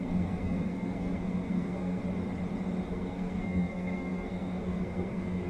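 A steady mechanical hum with a thin high whine above it, over a constant background noise.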